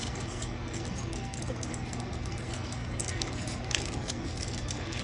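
Small plastic ketchup sachet being torn open and squeezed out: faint crinkling and scattered small clicks over a steady low hum.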